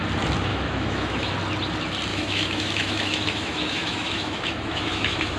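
Water running from a garden hose and splashing as a cow is washed down, a steady gushing with scattered light splashes. A steady low hum runs underneath.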